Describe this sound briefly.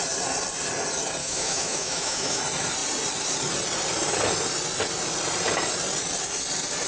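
Gas torch flame hissing steadily while preheating a welded case so it won't crack when welded.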